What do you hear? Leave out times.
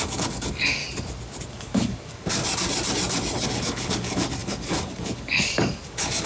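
Felt-tip marker coloring on paper: rapid back-and-forth scratchy strokes, stopping briefly a few times.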